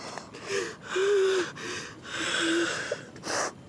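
A person crying: several ragged, gasping sobbing breaths, some with a faint voice, then a sharp intake of breath near the end.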